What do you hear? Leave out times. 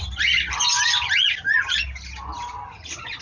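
Cockatiels giving harsh, rasping squawks in quick runs, call after call.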